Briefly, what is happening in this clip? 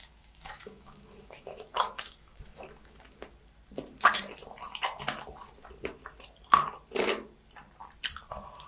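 Close-miked eating sounds of a fried chicken leg: crunchy bites into the fried coating, wet chewing and lip smacks.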